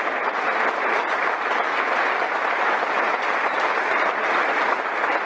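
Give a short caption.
Steady, unbroken applause from a roomful of people clapping: a standing ovation.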